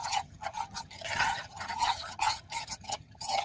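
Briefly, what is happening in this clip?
Metal spoon stirring a thick yogurt-and-spice marinade in a glazed clay bowl, scraping and knocking against the bowl in quick, irregular strokes, over a steady low hum.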